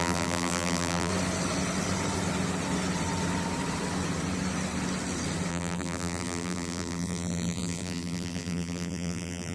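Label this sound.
combine harvester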